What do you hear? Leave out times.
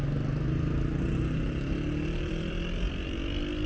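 City traffic: a steady low rumble of car engines and tyres.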